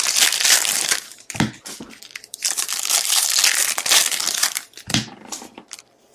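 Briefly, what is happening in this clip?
2023 Bowman baseball hobby packs being torn open by hand, one after another.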